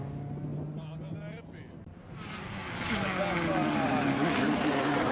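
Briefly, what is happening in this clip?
Rally cars' engines revving hard as they pass at speed, four passes one after another, the pitch climbing and dropping in steps with the gear changes.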